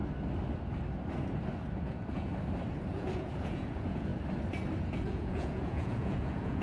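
Mixed manifest freight train's cars rolling past: a steady low rumble of steel wheels on rail, with a few scattered light clicks.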